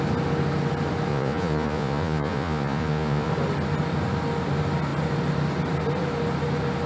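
Boeing 787-8 engines running at low taxi power, heard inside the cabin over the wing: a steady hum with a faint steady whine while the airliner turns on the runway to line up for takeoff.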